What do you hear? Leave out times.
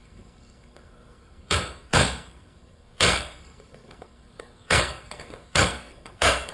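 Hammer striking the top of a plastic pipe used as a seal driver, tapping a fork oil seal down into a motorcycle fork leg to seat it. Eight sharp knocks.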